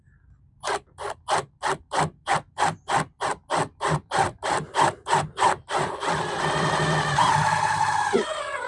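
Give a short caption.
Power drill driving a screw into a sunshade mounting bracket overhead.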